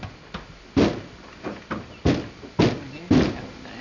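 A horse's hooves knocking on the floor of a horse trailer as it shifts and steps inside: about eight heavy, uneven thuds with a short ring after each, the loudest about a second in and near the end.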